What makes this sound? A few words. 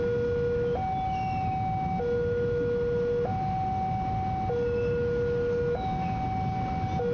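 crossing alarm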